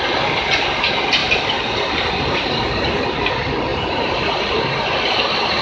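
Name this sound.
gas burner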